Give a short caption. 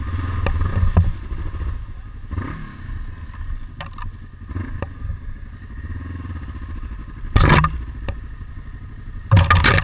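Trail motorcycle engine running at low speed along a muddy, rutted track, with a few sharp knocks as the bike jolts over the ruts.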